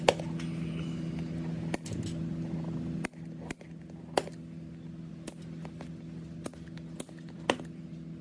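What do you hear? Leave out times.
Small metal repair tools clicking and tapping against a smartphone.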